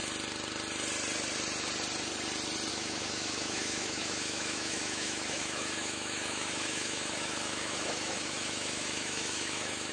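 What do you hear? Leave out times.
Pressure washer spraying high-pressure water onto a car's engine bay: a steady hiss of spray over the washer's steady motor and pump hum.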